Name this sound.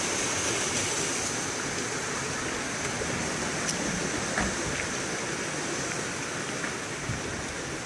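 ambient noise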